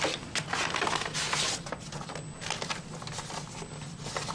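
Paper banknotes rustling and crinkling as they are handled and counted by hand, a run of short crackly flicks over a steady low hum.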